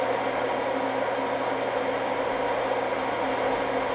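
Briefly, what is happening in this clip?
Vacuum cleaner running steadily: an even rush of air with a constant motor whine.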